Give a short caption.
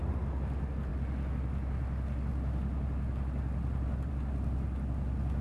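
Railway snow blower's diesel engine running under load with a steady low drone, over the noisy rush of hard-packed snow being cut and thrown.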